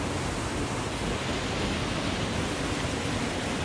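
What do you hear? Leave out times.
Steady rush of water pouring down a creek cascade close by, an even noise that does not change.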